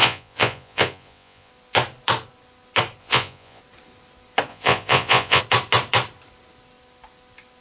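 Tack hammer tapping a square-cut nail, used as a nail set, to drive fine nails home into a wooden wheel hubcap. Sharp taps come singly and in pairs at first, then in a quick run of about nine taps that stops about six seconds in.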